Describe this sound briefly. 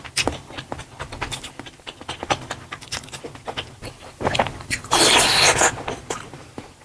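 Close-miked chewing and biting of cheese-covered sausages in spicy sauce: soft wet mouth clicks and smacks throughout.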